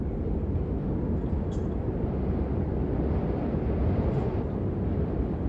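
Strong wind blowing across the microphone: a steady low rumble of rushing air.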